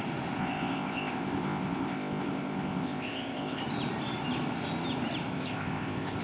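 JCB 3DX backhoe loader's four-cylinder diesel engine running steadily under load as the backhoe arm and bucket dig into soil.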